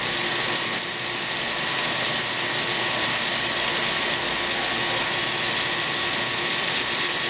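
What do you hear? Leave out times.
CNC cylindrical grinder doing a straight grinding pass on a metal shaft held between centres, with coolant splashing onto the work. A steady machine noise with a constant whine, unchanging throughout.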